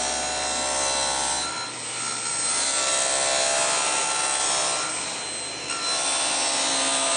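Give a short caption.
Table saw running with a steady whine.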